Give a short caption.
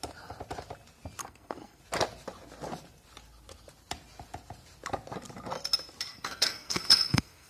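Handling sounds of metal pipe fittings and a small electric pump being put together: irregular clicks and knocks.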